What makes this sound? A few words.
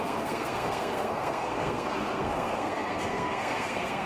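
subway train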